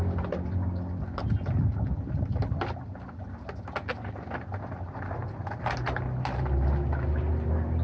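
Hands handling a headset's cardboard box and plastic packaging tray: scattered clicks, taps and rustles as the box is opened and the tray slid out, over a steady low rumble.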